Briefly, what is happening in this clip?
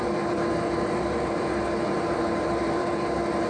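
A steady hum holding several fixed tones over a faint hiss, unchanging throughout.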